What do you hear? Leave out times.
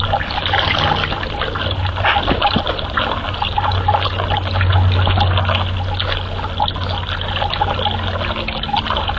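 Water trickling and splashing steadily, with many small irregular drips and clicks.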